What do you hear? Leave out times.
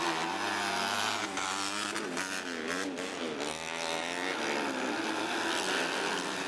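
Several Racer 250 class autocross buggies with small 250 cc engines racing together, their engines revving up and down over one another as they pass.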